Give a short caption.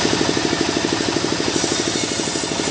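Band sawmill running and sawing mahogany logs into planks: a steady hum under the constant hiss of the blade cutting, dipping slightly now and then as pieces are fed through.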